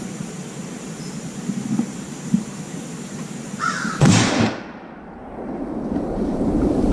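A single gunshot from a deer hunter's long gun about four seconds in, with a short echoing tail. A low rustling noise builds up near the end.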